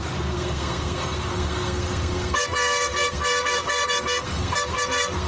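Bus engine and road rumble heard from inside the cab. A little over two seconds in, the bus horn sounds a string of short blasts for nearly three seconds, louder than the rumble.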